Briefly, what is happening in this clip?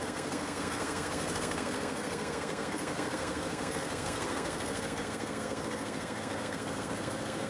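An engine running steadily at an even idle, a continuous mechanical drone that holds the same pitch throughout.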